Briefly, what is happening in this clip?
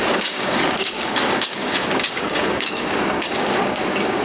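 Automatic rotary bottle-labelling machine running.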